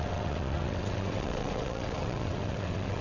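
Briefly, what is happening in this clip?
Crane truck's engine running steadily to drive the loader crane's hydraulics: a low hum with a hiss over it.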